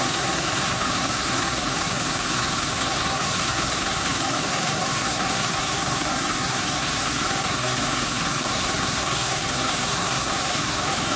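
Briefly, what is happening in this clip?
Rice milling machine running steadily, driven through its V-belt by a small engine: a constant engine drone mixed with the mill's whir.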